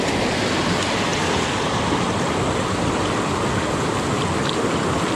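Steady rush of a fast-flowing creek tumbling over rocks in a small rapid, heard close up.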